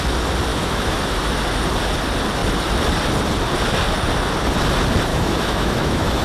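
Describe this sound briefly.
The four Jets Munt 160 gas turbines of a 1/5 scale Avro Vulcan model running at high power, a loud jet rush whose tone sweeps and shifts as the aircraft climbs away.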